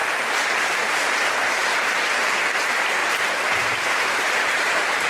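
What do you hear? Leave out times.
Audience applauding steadily, many hands clapping without a break.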